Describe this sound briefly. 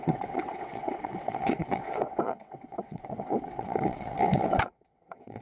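Underwater sound picked up by a diving camera.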